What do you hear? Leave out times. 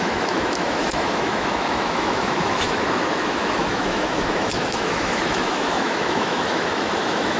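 Steady rush of flowing creek water.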